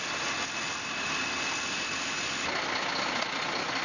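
Fire hose spraying water onto a burnt-out wheelie bin, over the steady running of a fire engine. A little over halfway through the spray gives way abruptly to the fire engine idling.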